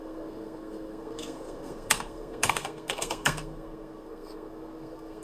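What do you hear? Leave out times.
Computer keyboard keys clicking in a few short clusters.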